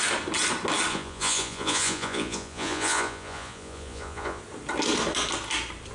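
Short scraping strokes of metal on metal, about three a second, as the bolt of a Harley-Davidson's chrome air cleaner cover is backed out, then a brief clatter about five seconds in as the cover comes away.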